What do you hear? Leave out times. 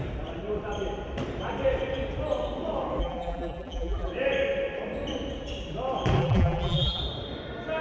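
Handball match play in a large, echoing sports hall: the ball bouncing on the wooden court, and players calling and shouting.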